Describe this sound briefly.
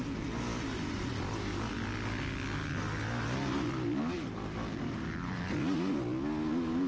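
Several motocross dirt bike engines revving up and down as they run around a track, their pitch rising and falling with the throttle and overlapping one another.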